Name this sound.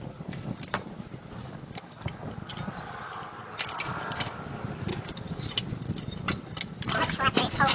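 hand tools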